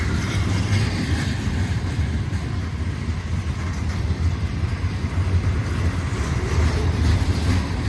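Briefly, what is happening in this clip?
Freight cars of a mixed manifest train (covered hoppers, boxcars and tank cars) rolling past close by.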